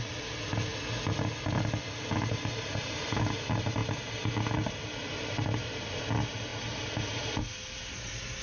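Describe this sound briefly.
Vacuum cleaner running steadily as its nozzle sucks small decorations out of glass dishes.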